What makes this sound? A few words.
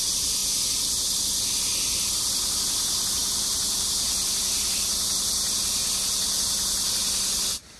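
cicadas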